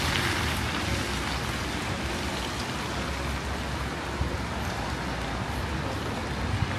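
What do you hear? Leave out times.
City street traffic noise, steady throughout.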